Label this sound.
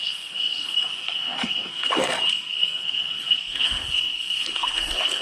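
water splash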